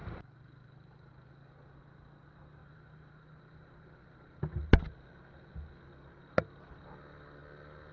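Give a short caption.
TVS Apache RTR 180 single-cylinder motorcycle engine running steadily under way, with wind and road noise on the rider's camera. A few sharp knocks break through.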